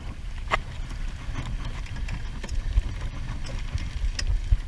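Wind buffeting the camera microphone over choppy water slapping at a small boat's hull, a steady low rumble. A few light clicks and knocks come through, the loudest right at the start and just under half a second in.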